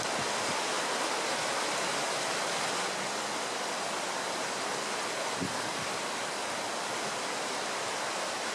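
Floodwater rushing steadily, a constant even noise of fast-flowing water. A brief low thump about five seconds in.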